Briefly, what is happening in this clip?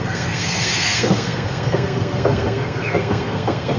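Indian Railways express passenger coach running, heard from its open door: a steady low rumble with wheels clicking over the rail joints.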